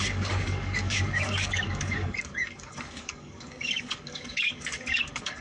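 Pet parakeets in a cage giving short, scattered squawks and chirps, busiest in the second half. A steady low hum underneath stops about halfway.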